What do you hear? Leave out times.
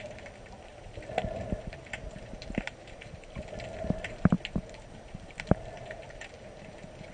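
Underwater sound picked up by a submerged camera.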